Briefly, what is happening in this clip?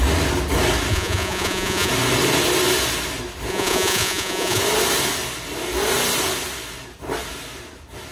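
ProCharger-supercharged 392 HEMI V8 of a 2017 Dodge Charger running at idle.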